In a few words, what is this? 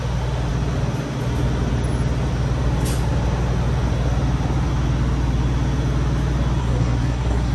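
truck engine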